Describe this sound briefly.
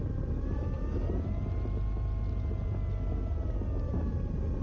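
Electric motor and propeller of a large RC model Cessna 150 (E-flite Carbon Z), heard from a camera on the model's wing.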